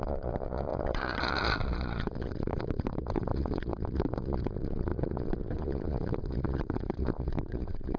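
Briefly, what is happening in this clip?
Wind buffeting the microphone of a camera held out of a fast-moving van's window, over the rush of tyres on a wet road.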